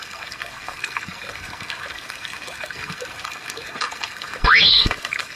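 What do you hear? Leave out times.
Shallow water trickling over stones, a faint steady wash.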